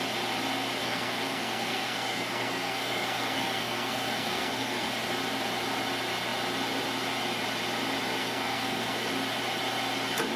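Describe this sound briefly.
Metal lathe running steadily with a steel part spinning in its 4-jaw chuck.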